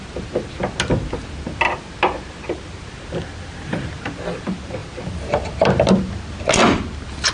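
A wrench turning a nut on the threaded steel rod of a barn door puller: scattered small metal clicks and scrapes, with a sharper click about six and a half seconds in.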